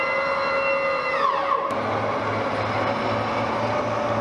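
A high mechanical whine from an M270 rocket launcher holds steady, then glides down and dies away a little under two seconds in. After a sudden change it gives way to the steady low rumble of M270 tracked launchers running on the move.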